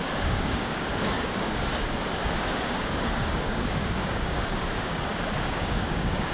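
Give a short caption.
Sea surf washing steadily over a rocky shoreline, with wind buffeting the microphone in low rumbling gusts.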